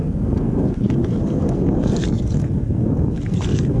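Steady wind rumble on the microphone out on open water, with light clicks and knocks from hands handling plastic kayak gear: one at the start, a cluster about two seconds in and another near the end.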